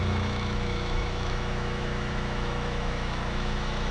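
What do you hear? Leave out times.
Electric motor running with a Scotch-Brite deburring wheel spinning on its shaft: a steady hum. The wheel has the bit of run-out expected from the adapter's drilled bore, enough to make the motor vibrate on the bench.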